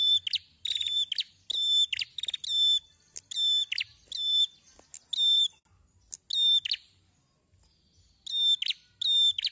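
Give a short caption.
Caged prenjak singing loudly.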